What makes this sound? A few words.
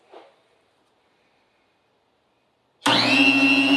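food slicer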